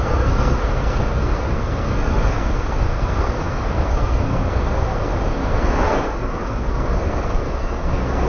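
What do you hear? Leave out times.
Wind rushing over the microphone of a moving motorcycle, with the engine running steadily underneath and a faint steady whine.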